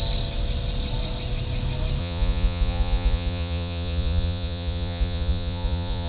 Ln., Museum Rd., Bali Dist. - In the parking lot
In the parking lot, Close factories, Cicadas cry, Hot weather
Sony PCM D50+ Soundman OKM II
4 July 2012, 13:15